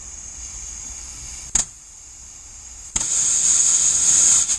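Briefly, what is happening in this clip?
A sharp click.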